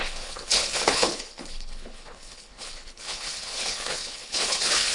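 Clear plastic packaging bag crinkling and rustling in irregular crackles as a T-shirt is pulled out of it.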